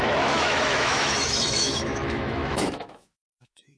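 Dense, noisy horror drone with steady low tones, ending nearly three seconds in with a loud crash, after which the sound cuts off suddenly to near silence.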